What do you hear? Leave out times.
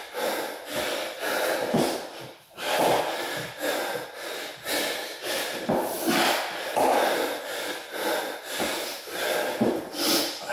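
A man breathing hard in short, repeated breaths, winded from doing burpees and squats, with soft thumps and rubs of hands and feet on a floor mat.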